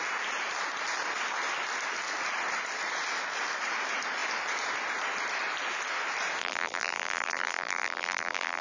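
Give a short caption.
Audience applauding, a dense and steady clapping that holds throughout.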